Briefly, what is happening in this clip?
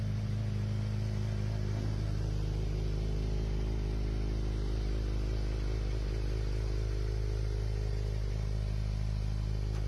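A 2021 Honda CBR1000RR-R Fireblade's inline four-cylinder engine idling steadily through an Akrapovič exhaust.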